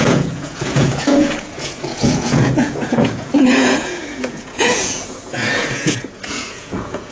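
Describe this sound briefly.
A broom pushed and jabbed about on a hard floor: irregular bristle swishes and knocks.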